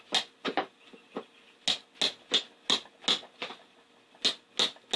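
A hammer tapping staples down into the edge of a four-wheeler seat's vinyl cover: a run of sharp light knocks, about two to three a second, with short pauses between groups.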